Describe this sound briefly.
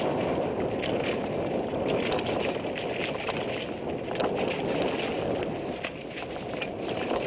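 Mountain bike ridden fast down a dirt trail over grass and dry leaves: tyres rolling and the bike rattling and clicking over bumps.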